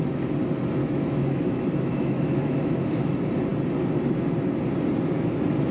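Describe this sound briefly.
Steady cabin drone inside an Airbus A321neo: engine and airflow noise, even and unbroken, with a faint steady hum running through it.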